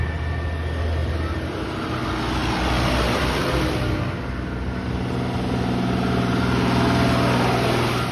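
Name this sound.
tractor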